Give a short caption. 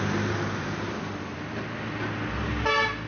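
Motor vehicle engine running close by on the road.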